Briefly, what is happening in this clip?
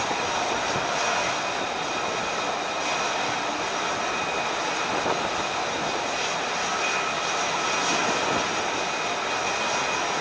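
Jet aircraft engines running: a steady rushing noise with several steady high-pitched whining tones.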